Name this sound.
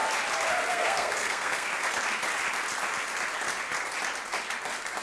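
applause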